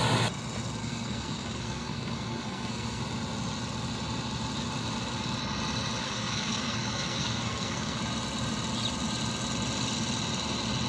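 New Holland combine harvester running steadily while it harvests rice, its engine drone growing gradually louder as it draws closer. A louder sound cuts off abruptly less than half a second in.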